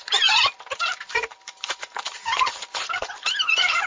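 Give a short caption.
Plastic bubble-wrap packaging crinkling and crackling as it is handled and pulled off a cardboard box, with squeaky rubbing of plastic against cardboard that comes and goes several times.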